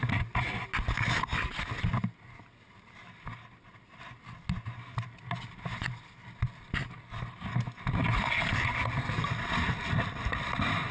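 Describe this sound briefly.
Rubbing, scuffing and knocking against a GoPro HD2 mounted on a border terrier's back as the dog moves about: irregular rumbling scrapes with frequent sharp clicks.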